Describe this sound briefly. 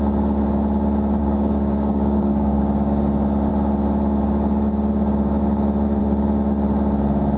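Light single-engine aircraft's engine and propeller running at steady cruise power in level flight: a constant, loud drone with a strong low hum that does not change.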